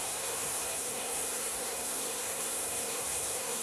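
Tormach 1100M CNC mill running its spindle at maximum speed, about 7,500 RPM, while a 1/16-inch carbide end mill cuts small parts. The sound is a steady machine hiss with a constant whine.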